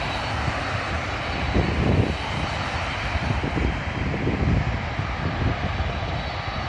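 Jet airliner engines running at the airfield: a steady noise with a faint high whine, surging unevenly in the low range.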